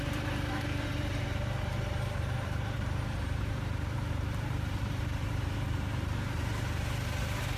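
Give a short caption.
An engine idling steadily.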